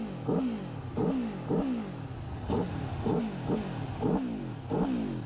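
2021 Aprilia Tuono V4 1100's 65-degree V4 engine revved at a standstill in quick throttle blips, about nine of them, each a sharp rise in pitch that drops straight back to idle.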